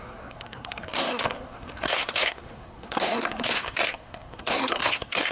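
Nerf Rival Takedown XX-800 pump-action foam-ball blaster being fired and re-pumped: three sharp shots with a short springy ring, about a second and a half apart, each followed by the plastic clacks of the pump being racked back and forward.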